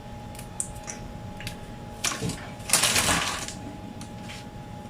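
Fresh herbs being plucked and handled: a few light clicks, then two short rustling crackles about two and three seconds in, the second louder and longer. A faint steady hum sits underneath.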